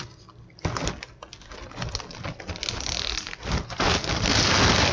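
Zip-top plastic bag holding graham crackers and vanilla wafers crinkling as it is pressed flat and its zipper seal pinched shut, with a run of small clicks. It starts about half a second in and is loudest shortly before the end.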